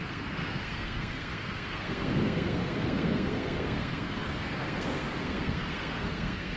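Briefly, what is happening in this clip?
Wind buffeting the microphone over the wash of surf on the beach.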